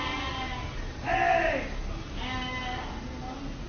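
Three short animal calls about a second apart, each falling in pitch.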